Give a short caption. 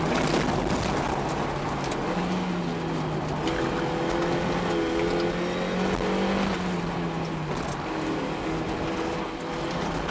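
Mazda Miata's stock 1.6-litre four-cylinder engine with a Racing Beat intake, heard from inside the cabin during an autocross run. The engine note repeatedly climbs and drops as the car accelerates and slows between the cones.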